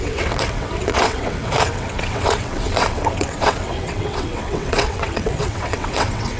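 Crisp bites and crunching of a raw large green chili being eaten in small bites. There are about eight sharp crunches, spaced unevenly half a second to a second and a half apart, with chewing between them.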